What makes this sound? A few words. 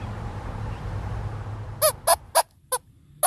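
squirrel call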